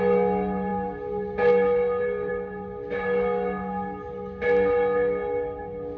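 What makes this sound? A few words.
church bell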